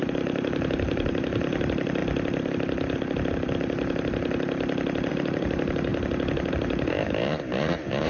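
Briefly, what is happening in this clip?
Large radio-controlled aerobatic plane's propeller engine idling on the ground.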